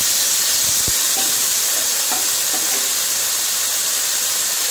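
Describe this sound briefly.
Wet boiled colocasia stems sizzling and steaming in hot oil with cumin seeds and dried red chillies in a wok, a loud, steady hiss.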